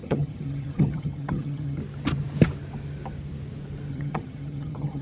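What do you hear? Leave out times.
Small waves slapping against a boat hull in irregular knocks and splashes, over a steady low hum.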